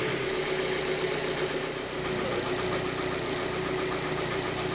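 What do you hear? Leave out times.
Volkswagen BEW 1.9 TDI four-cylinder turbodiesel running steadily.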